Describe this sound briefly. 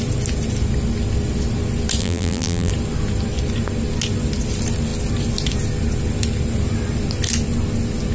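Scattered sharp clicks and light scrapes from a small wheel-type tube cutter being handled and worked around a thin plastic tube, over a steady low hum.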